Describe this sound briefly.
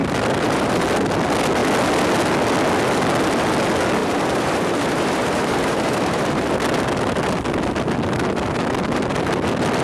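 Loud rush of wind over a fast-moving camera's microphone during a high-speed downhill skateboard run.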